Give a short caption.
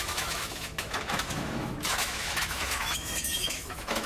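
An office printer-copier being smashed apart: repeated irregular bangs and crashes of its plastic housing hitting the floor and cracking, with loose parts clattering.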